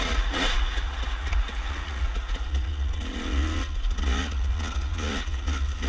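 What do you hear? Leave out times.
KTM enduro dirt bike engine revving up and down continuously as it is ridden through tight single track.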